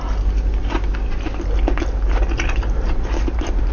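A person chewing a mouthful of fried oyster tempura close to the microphone, with irregular small crunches and wet clicks, over a low steady hum.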